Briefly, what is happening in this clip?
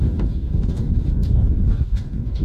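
Gusty wind buffeting the microphone.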